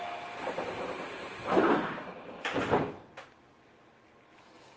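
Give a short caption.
Sliding passenger doors of a Tobu 30000 series train closing at a station, heard from inside the car.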